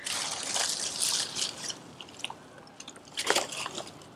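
Plastic bottles and wrappers rustling and crinkling as they are gathered up by hand and pushed into a bag. There is a dense burst of crackling in the first two seconds and a shorter one about three and a half seconds in.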